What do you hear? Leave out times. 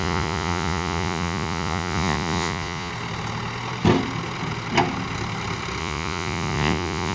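Diesel engines of a Swaraj tractor and a JCB backhoe loader running steadily, the tractor under heavy load pulling a sand-laden trolley through soft sand. Several short sharp knocks sound over the engines.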